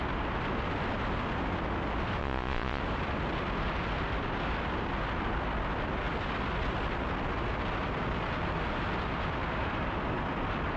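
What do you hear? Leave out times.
Loud, steady wind noise buffeting the microphone while riding a bicycle.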